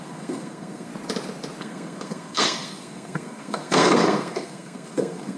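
Plastic deflector panel of a 2018 Honda Gold Wing being twisted off, its clips letting go with a few sharp snaps, the loudest about four seconds in, among small plastic clicks and creaks.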